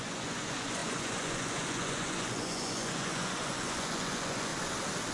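Small mountain trout stream running over rocks: a steady rush of water, getting a little louder in the first second.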